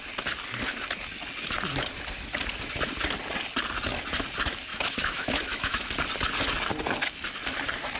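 Mountain bike rattling down a rocky trail: a fast, irregular clatter of knocks as the tyres and bike hit rocks, over a steady low rumble.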